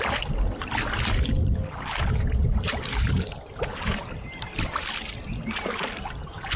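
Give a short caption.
Kayak paddle strokes in calm lake water.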